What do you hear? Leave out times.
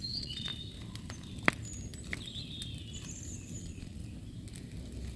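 Woodland camp ambience: faint bird chirps over a low steady background.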